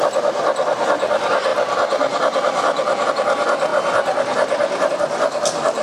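O-gauge model trains running on three-rail track: a steady running sound of wheels and electric motors with a fast, even clicking.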